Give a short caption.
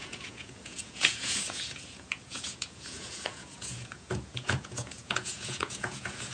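A sheet of letter-size paper being folded and creased by hand: rustling and crinkling that comes and goes, with a few soft taps in the later part.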